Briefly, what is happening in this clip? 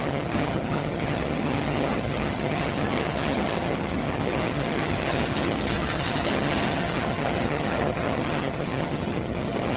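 Moving passenger train heard from an open coach door: a steady rumble and rattle of the wheels running on the rails, with clickety-clack.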